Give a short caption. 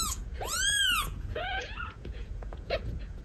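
Newborn kitten crying for its mother cat.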